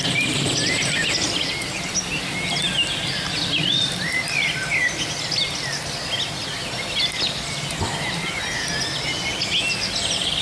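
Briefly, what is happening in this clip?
Many songbirds calling and singing at once: short overlapping chirps and whistles.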